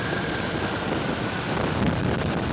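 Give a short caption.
Light aircraft's engine and propeller droning steadily, heard from inside the cabin together with rushing air noise.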